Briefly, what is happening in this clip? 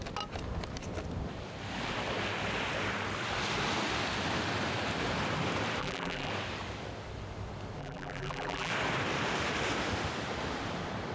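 Small waves washing up on a sandy beach, heard as two slow swells of hiss. A few sharp clicks come just before the first swell.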